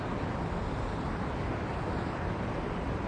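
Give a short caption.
Steady wind buffeting the microphone, a low, even rumble with no distinct events.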